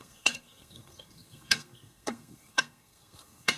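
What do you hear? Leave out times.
A knife scoring the crust of a risen loaf in a cast-iron Dutch oven.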